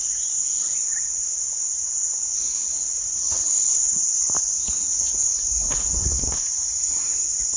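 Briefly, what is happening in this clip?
Steady, high-pitched chorus of insects, unbroken throughout.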